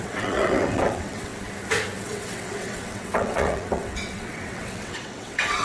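Milk tea bubbling at a rolling boil in a steel saucepan, close to its eighth boil, with a steady low hum under it. A few sharp knocks fall in the middle, and a brief louder rush of hiss comes near the end.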